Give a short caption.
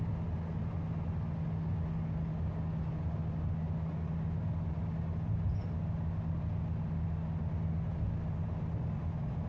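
Bus interior at highway speed.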